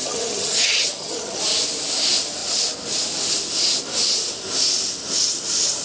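Airbrush spraying paint on fabric: a steady hiss of compressed air that swells and dips two or three times a second as the trigger is worked through the strokes of script lettering.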